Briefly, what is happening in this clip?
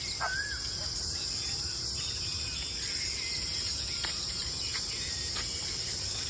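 Outdoor ambience: a steady, high-pitched insect chirring over a low background rumble.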